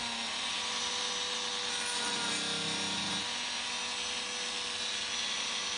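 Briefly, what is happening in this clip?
Dremel rotary tool with a cut-off disc cutting through an acrylic aircraft canopy. It makes a continuous high whine whose pitch wavers up and down as the disc is fed along the cut line.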